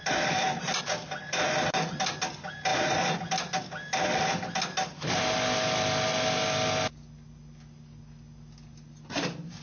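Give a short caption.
Mitsubishi industrial sewing machine stitching a pillow-top border, running in long steady stretches broken by rapid stop-start bursts.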